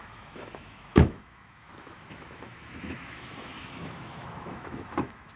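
A pickup truck's driver door slammed shut once, loudly, about a second in, followed near the end by a smaller, sharper thump.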